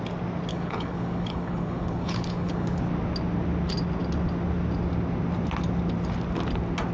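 Scattered light clicks and clinks of hose fittings being handled as a spray bar hose is connected, over a steady low hum.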